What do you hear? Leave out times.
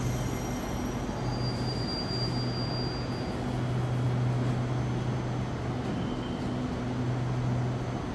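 Train running on the rails: a continuous rumble with a low hum that swells and fades.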